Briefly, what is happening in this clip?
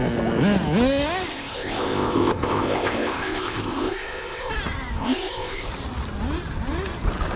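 Electric motors of large radio-controlled off-road cars whining up and down in pitch as the throttle is blipped and released. Several cars overlap, over a steady crunch of tyres on gravel and the odd knock of a landing.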